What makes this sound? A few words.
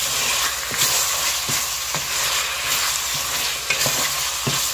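frying meat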